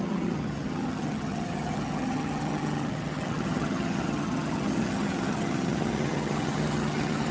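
Street traffic: a vehicle engine running steadily close by, its pitch drifting slightly.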